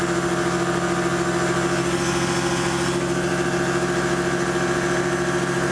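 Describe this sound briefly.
Challenger ultralight aircraft's engine and propeller running steadily in level flight, a loud drone that holds one pitch.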